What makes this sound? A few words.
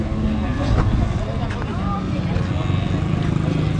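motorcycle engine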